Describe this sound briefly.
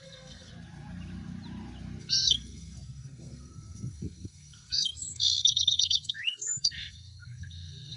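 A small bird calling.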